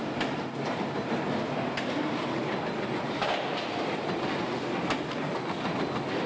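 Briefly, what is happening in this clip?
Damol FMU 1.7 CNC spring and wire-forming machine running in production, forming 1.40 mm wire.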